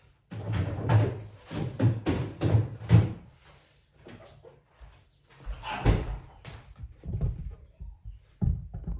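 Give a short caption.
Household refrigerator door being opened and shut, amid footsteps and handling knocks.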